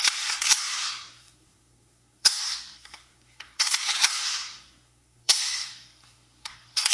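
The action of a Norinco Type 56S-2 AK-pattern rifle being worked by hand: about five rounds of sharp metallic clacks, roughly every one and a half seconds, each followed by a short fading metallic ring.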